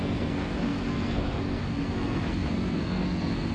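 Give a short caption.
2021 CFMOTO 450L ATV's single-cylinder four-stroke engine running steadily at road cruising speed, with a thin high whine over it.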